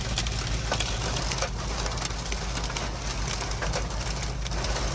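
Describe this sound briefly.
Heavy rain hitting the roof and windshield of a moving car, heard from inside the cabin: a dense, steady hiss full of small hits over the low rumble of tyres and engine.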